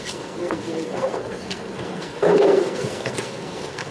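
Assembly-line workroom noise with small clicks and taps of a tablet being handled and fitted, and one louder sound lasting about half a second, around two and a half seconds in.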